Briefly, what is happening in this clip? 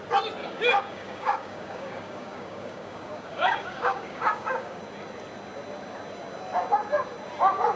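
A dog barking repeatedly in runs of short barks.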